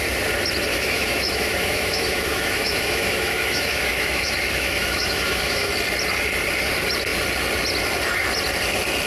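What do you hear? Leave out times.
Low, steady rumble of a rail track maintenance machine's engine running as it creeps along the track.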